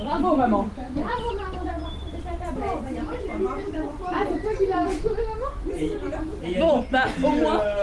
Saint-Léon-sur-Vézère, France - Les oeufs de St Leon
zoom h4 + couple ORTF superlux
16 April 2017